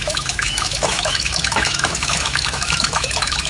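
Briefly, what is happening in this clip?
Water trickling and dripping, heard as an even wash dotted with many small irregular drip-like clicks.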